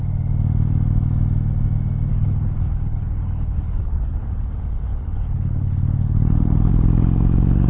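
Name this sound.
motorcycle engine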